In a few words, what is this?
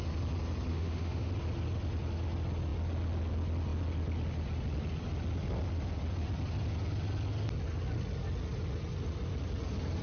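car engine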